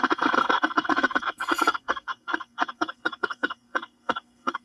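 Spin-the-wheel app on a phone ticking as its wheel spins: rapid clicks that slow steadily as the wheel winds down, heard through the phone's speaker.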